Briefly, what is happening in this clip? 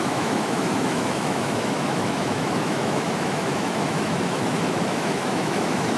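Steady rush of a fast, rocky mountain river running in white water.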